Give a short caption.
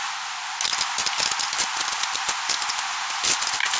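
A screwdriver and small hand tools clicking, tapping and scraping on the metal fittings of a MerCruiser Bravo II stern drive at the trim-ram pivot: a steady run of small irregular ticks.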